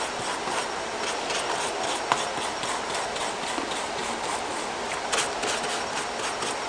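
A flat paintbrush dabbing and scraping against a newspaper paper mache figure: a quick, irregular run of faint taps and scratches, with a few sharper ones near the middle.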